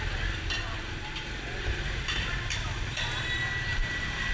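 Riding a motorcycle through city traffic: a steady rushing noise over a low rumble, broken by several sharp clicks, with a thin high steady tone coming in about three seconds in.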